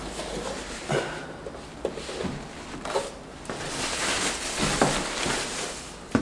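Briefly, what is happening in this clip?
Plastic wrapping rustling and crinkling as it is pulled off a turntable, with a few light knocks from handling, in uneven spells.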